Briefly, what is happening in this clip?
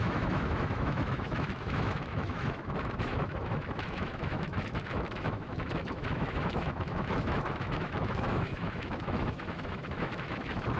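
Wind rushing over the microphone of a camera on a moving motorcycle, loud and steady with no break.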